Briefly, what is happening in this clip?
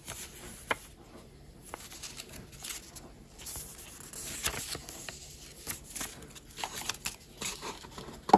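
Hands handling a cardboard box and its paper insert tray: light rustling, scraping and small taps throughout.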